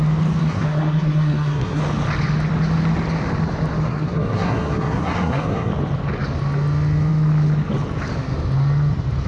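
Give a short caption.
Snowmobile engine running hard under throttle.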